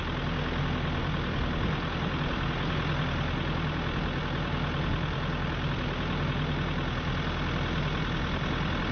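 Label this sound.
tractor engine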